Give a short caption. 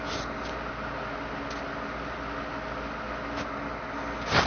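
Steady background hum.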